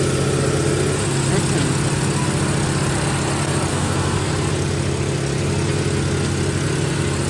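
A car engine idling steadily, a low even hum.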